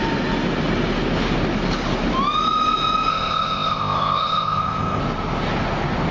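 Passenger coaches of a train hauled by steam locomotive 97 501 rolling past on the track, with a steady rumble. About two and a half seconds in the locomotive's steam whistle sounds one long blast of about three seconds, sliding up at the start and wavering briefly in pitch partway through.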